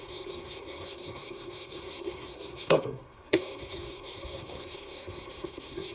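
Oiled elbor (CBN) 50/40 sharpening stone stroked back and forth along the steel edge of a hatchet, a steady rasping scrape as the finer stone works out the scratches left by the coarser 80/63 stone. About three seconds in there is a sharp click, half a second of quiet, then a knock as the stone is set back on the blade and the strokes resume.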